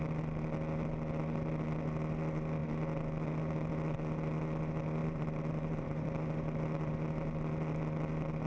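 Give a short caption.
Johnson Fast Strike 150 two-stroke V6 outboard running at a steady cruising speed, one even low hum with a steady rush of wind and water over it, on a bass boat under way.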